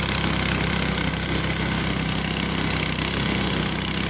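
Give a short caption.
Small gasoline engine of a homemade remote-control snow blower, running steadily as the machine clears snow.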